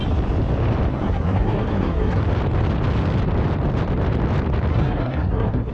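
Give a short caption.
Steady, loud wind noise buffeting the microphone.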